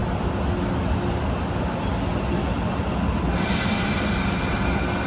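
A JR 115-series electric train stands at the platform with a steady low hum. About three and a half seconds in, a high, steady hiss with a whistling tone starts and keeps going.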